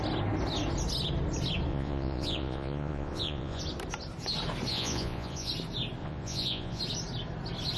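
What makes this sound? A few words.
birds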